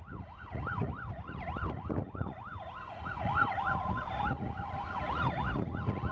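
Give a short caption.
Fire engine sirens sounding together.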